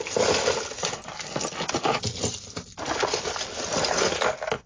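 A pile of costume jewelry being pushed and sorted by hand: metal bangles, chains, beads and glass stones jingling and clinking together in rapid clusters. There are brief pauses about three seconds in and just before the end.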